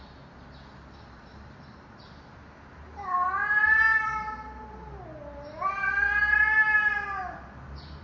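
Cats caterwauling: two long, drawn-out yowls with a slowly wavering, sliding pitch, the first starting about two and a half seconds in and the second about five and a half seconds in.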